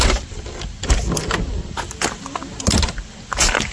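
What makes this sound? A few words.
car door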